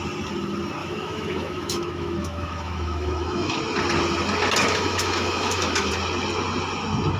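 Doosan DX140 wheeled excavator's diesel engine running under hydraulic load as the boom swings the bucket, with a few sharp clanks, the loudest about four and a half seconds in.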